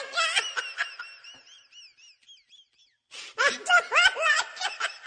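Laughter in two bursts: the first trails off in a thin wavering tone, and the second comes about three and a half seconds in.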